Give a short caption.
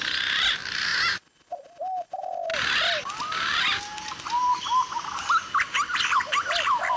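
A bird-lure recording of spotted doves cooing, answered by green pigeon calls, over a dense chirping of other birds.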